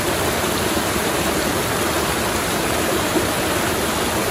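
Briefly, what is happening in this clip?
Mountain river flowing: a steady, unbroken rush of water.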